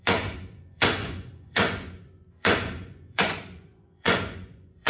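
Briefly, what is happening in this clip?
Hammer blows on a long steel bar driven against the seized lower ball joint of a 1970 Chevy C10's front suspension, beating it to break it free of the spindle.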